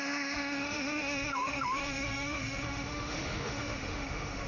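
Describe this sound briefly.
Small 3.5 cc two-stroke nitro engine of a radio-controlled boat running at high revs: a high, buzzing whine whose pitch wavers as the boat runs across the water.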